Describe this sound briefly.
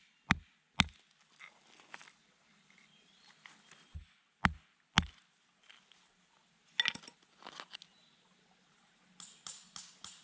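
A rock hammer striking a layered stone slab to split it.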